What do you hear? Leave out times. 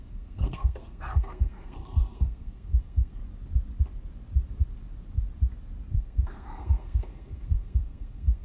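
Heartbeat heard through a stethoscope: steady, regular low thuds with a muffled quality.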